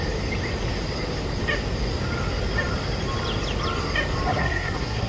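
Outdoor ambience: a steady high insect drone over a low background rumble, with a few short bird chirps in the middle.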